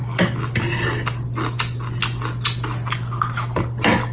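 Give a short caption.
Close-up chewing and crunching of the last bites of a salad, with a metal fork clicking and scraping on a wooden board as the scraps are picked up. A steady low hum runs underneath.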